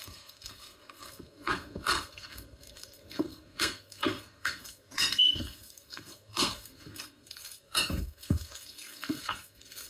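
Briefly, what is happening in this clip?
Metal spoon clinking against a glass mixing bowl while grated cheese filling is stirred.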